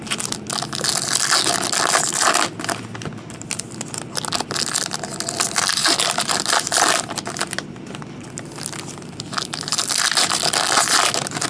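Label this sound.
foil wrapper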